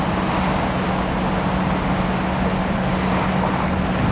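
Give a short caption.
Small ferry boat's inboard engine running steadily as the boat comes in, a low even hum over wind noise on the microphone.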